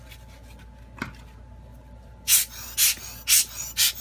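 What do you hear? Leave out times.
A metal-bladed pry tool scraping along the edge of a phone's metal midframe in short, sharp strokes, with softer rubbing in between.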